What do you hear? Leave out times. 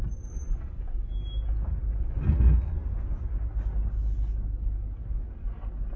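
A 2004 Range Rover HSE driving down a rutted dirt trail, heard from inside the cabin: a steady low rumble of engine and tyres, with frequent short knocks and rattles as it goes over the ruts.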